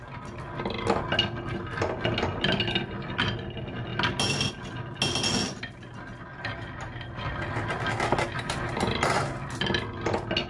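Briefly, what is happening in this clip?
Glass marbles rolling down the zigzag grooves of wooden HABA slope boards: a continuous rolling sound over the wood, broken by frequent sharp clinks and clicks as the marbles strike the curved groove walls.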